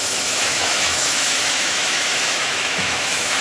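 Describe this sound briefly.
Kwetiau noodles and vegetables sizzling in a hot non-stick wok while a spatula stirs and tosses them, with a few sharp knocks of the spatula against the pan.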